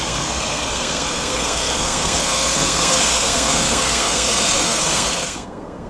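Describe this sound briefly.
Sauce sizzling in a hot nonstick skillet full of freshly fried, cornstarch-coated chicken pieces.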